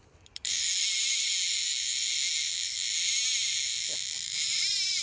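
Fly reel's click-and-pawl ratchet buzzing loudly and steadily for about five seconds as a hooked carp runs and pulls line off the reel. It stops just before the end.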